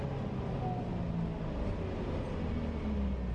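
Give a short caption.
Inside a battery-electric 2022 New Flyer XE40 bus with a Siemens ELFA2 drive: steady road and cabin noise under a constant hum.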